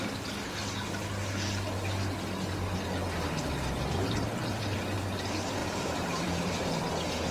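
Steady low mechanical hum, slightly wavering in pitch, over an even rushing hiss like running water.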